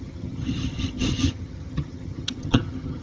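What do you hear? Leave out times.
Cardboard wargame counters being picked up and set down on the map, about six faint clicks and taps spread through.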